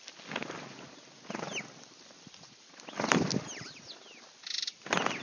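Cape sparrows chirping in short, high, falling notes, with several bursts of wing fluttering close by as the flock lifts off, the loudest about two thirds of the way in.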